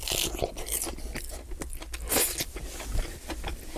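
Close-miked biting and chewing of a lettuce-wrapped burger: crisp lettuce crunching. Loud crunches come about half a second in and again about two and a half seconds in, with a run of smaller crunches as he chews.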